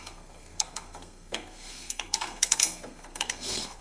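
Open-end wrench clicking on a snowplow pump solenoid's terminal nut as it is turned and repositioned: a scatter of sharp metal ticks, several close together about two and a half seconds in, with a short rustle near the end.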